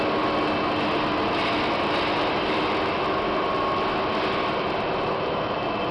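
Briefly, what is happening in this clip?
Machinery of a wood pellet production line running: a steady, loud industrial drone from motors and fans.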